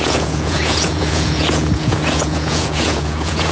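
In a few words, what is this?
footsteps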